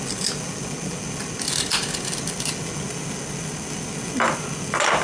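Knife blade scraping the base of a dental model, scoring relocation grooves: a cluster of light scratches about two seconds in, then two short, louder scrapes near the end.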